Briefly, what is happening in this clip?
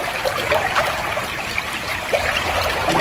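Shallow creek water rippling and babbling over a stony riffle, faint and steady.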